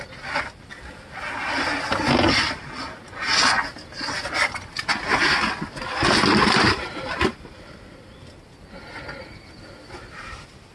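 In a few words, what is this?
backpack scraping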